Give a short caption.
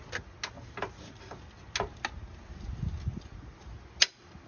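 Socket ratchet clicking as it backs out the top bolt holding a coil pack.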